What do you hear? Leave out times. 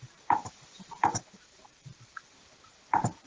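Four sharp, single clicks at uneven spacing, from clicking back through presentation slides on a computer.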